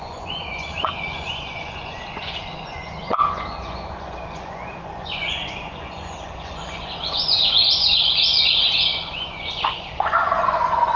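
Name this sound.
turkey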